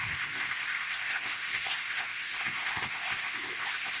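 Heavy rain falling steadily on paved ground and leaves: an even hiss with a dense patter of drops.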